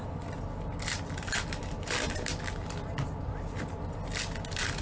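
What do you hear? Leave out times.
Foil trading-card pack wrappers being torn open and crinkled by gloved hands, in a string of short rustles.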